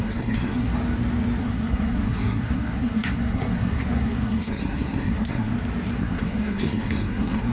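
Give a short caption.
Small bell on a feather wand cat toy jingling briefly a few times as a Bengal kitten bats and pins it on carpet, with soft pats and rustles from the kitten's paws, over a steady low hum.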